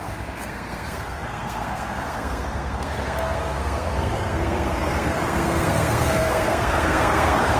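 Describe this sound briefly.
Motorway traffic passing.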